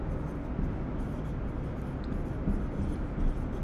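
Marker pen writing on a whiteboard: faint rubbing strokes as letters are written.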